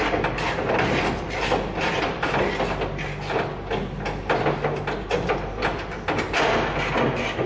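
The 1972 Dodge Charger's engine running, a steady low hum under irregular clicking and clattering, with one louder clack about six seconds in.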